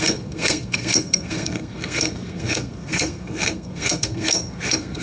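Metal barrel nut of a Tippmann Arms M4-22 rifle being unscrewed by hand along the barrel threads. It gives a steady run of short metallic clicks and scrapes, about two a second.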